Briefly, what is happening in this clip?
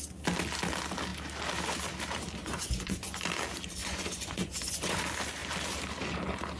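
Reformed gym chalk hearts crushed and crumbled by bare hands: dense, irregular crunching and crackling, with sharper snaps as chunks break apart and crumbs grind into the powder.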